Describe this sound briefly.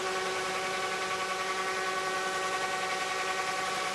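A machine running steadily with a strong, even hiss over a few steady tones.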